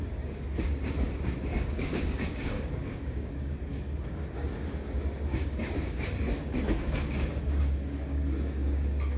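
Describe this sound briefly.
Freight train cars rolling past: covered hoppers, a boxcar and tank cars. There is a steady low rumble and repeated clacks of the wheels over rail joints.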